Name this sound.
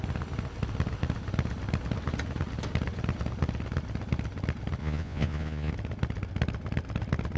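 motorcycle engine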